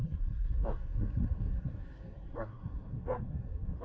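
A dog barking, four short barks spread over the last few seconds, over a steady low rumble.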